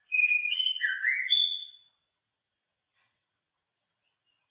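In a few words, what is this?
bird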